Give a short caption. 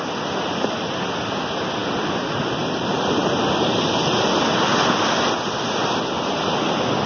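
Ocean surf breaking on a sandy beach.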